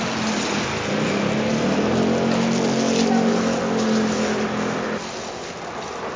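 A steady pitched hum, like a small motor running, over busy market background noise; the hum cuts off abruptly about four and a half seconds in.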